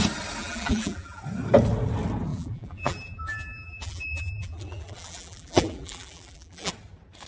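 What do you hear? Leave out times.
Automatic garment folding and bagging machine running, with repeated hissing air blasts and clacks from its pneumatic cylinders over a low motor and conveyor rumble. Short high-pitched tones sound now and then.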